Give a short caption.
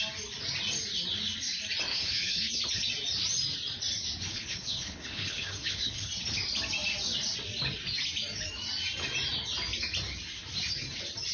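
A flock of European goldfinches chirping and twittering together, a continuous chatter of many short, high, overlapping notes.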